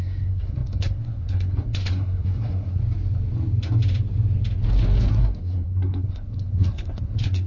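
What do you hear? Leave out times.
Steady low hum of a gondola cabin riding its haul cable.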